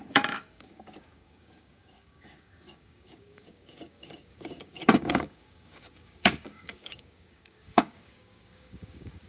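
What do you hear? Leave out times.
Metal tools and loose chainsaw engine parts clinking and knocking on a wooden workbench as the engine is taken apart, in irregular sharp clicks with a few louder knocks.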